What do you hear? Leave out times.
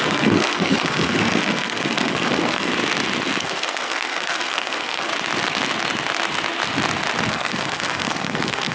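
Rain falling steadily as a crackling hiss.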